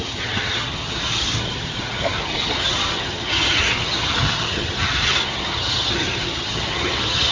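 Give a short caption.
Metre-gauge 2-10-2T steam locomotive 99 7247-2 hissing steam from its open cylinder drain cocks as it moves slowly off, with irregular surges in the hiss. It grows steadily louder as it draws closer.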